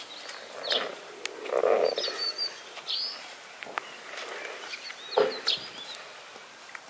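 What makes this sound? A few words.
birds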